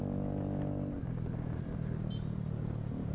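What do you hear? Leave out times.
Vespa scooter's single-cylinder four-stroke engine heard through an aftermarket Prospeed exhaust on the move. Its note climbs as the scooter accelerates and falls back when the throttle eases, several times over.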